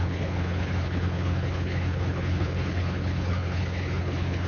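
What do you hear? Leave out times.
Light single-engine propeller airplane's engine and propeller droning steadily in cruise flight, heard from inside the cabin.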